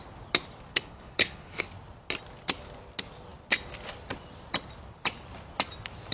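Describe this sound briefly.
Hatchet chopping into a standing tree trunk, stripping a band of bark to girdle the tree.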